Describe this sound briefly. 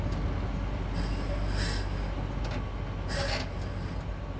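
A construction crane's engine running steadily under load, with three short hisses of air.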